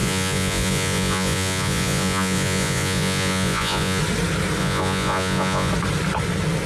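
Sliced pork belly and onions sizzling in a frying pan as kimchi is added. Chopsticks tap and scrape against the bowl, with one sharper click about four seconds in and a few lighter taps after.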